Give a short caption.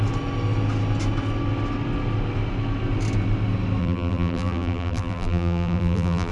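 Fendt 724 Vario tractor's six-cylinder diesel running steadily under load, with a whine that rises and falls as the tractor speeds up and slows down. There are scattered sharp clicks and knocks.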